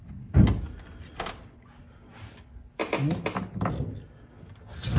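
Small knocks and clicks of parts being fitted into a cassette deck's tape transport mechanism by hand: one sharp knock about half a second in, a lighter click a second later, and another knock right at the end.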